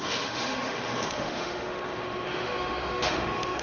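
Montgomery KONE hydraulic elevator car travelling upward: a steady hum with faint even tones, with a few light clicks near the end.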